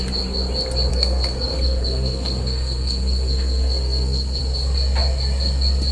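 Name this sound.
cricket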